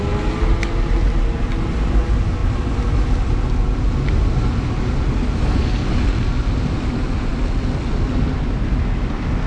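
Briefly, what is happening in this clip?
Wind rumbling on a handlebar-mounted GoPro's microphone as a bicycle rides over town streets.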